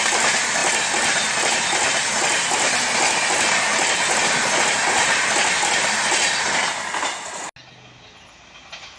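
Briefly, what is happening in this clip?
Express passenger train behind an electric locomotive passing close at speed, its wheels clattering rhythmically over the rail joints.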